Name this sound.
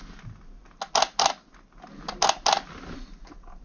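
camera shutter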